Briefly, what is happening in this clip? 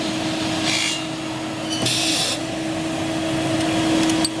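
Metal-cutting machine trimming aluminium furniture-handle blanks: a steady motor hum throughout.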